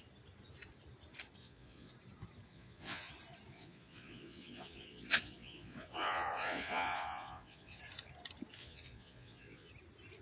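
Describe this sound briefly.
A steady, high-pitched insect trill.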